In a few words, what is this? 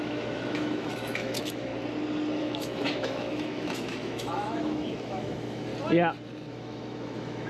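nail gun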